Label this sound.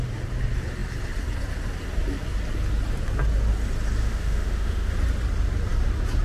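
vehicle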